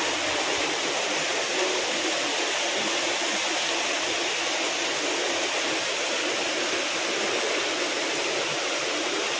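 Mountain stream rushing over rocks in small cascades, a steady, even rush of water.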